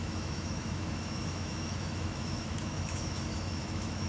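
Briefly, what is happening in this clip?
Steady low rumble of outdoor city background noise, like distant traffic.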